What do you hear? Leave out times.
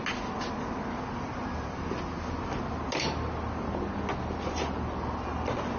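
A handful of short, sharp clinks and knocks, like hard objects or tools being handled and set down.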